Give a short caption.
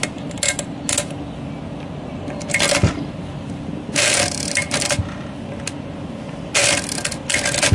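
Marchant XL pinwheel mechanical calculator clicking as it is worked by hand at its crank.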